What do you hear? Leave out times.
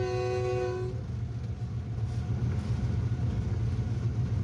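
Pakistan Railways diesel locomotive of the Green Line Express running at speed, heard from its front: a steady deep rumble.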